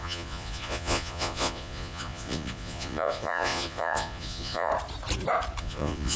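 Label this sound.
dog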